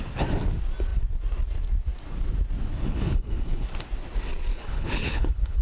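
Wind buffeting the microphone: a loud low rumble that flutters up and down throughout.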